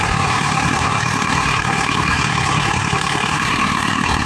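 Brushed-motor AEG 158 Nm cordless impact driver running steadily under load, hammering a hex-head screw down into a timber board.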